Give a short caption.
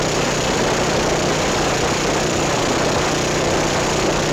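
Outrigger boat's engine running steadily under way, loud and unchanging, with a steady hiss over it.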